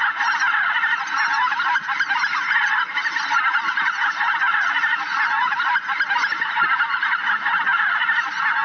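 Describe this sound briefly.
A large flock of geese honking, a dense continuous chorus of many overlapping calls.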